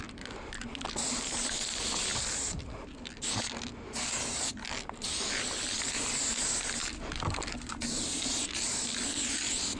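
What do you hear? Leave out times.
Aerosol spray-paint can hissing in long bursts separated by brief pauses, as black paint fills in the letters of a graffiti throw-up.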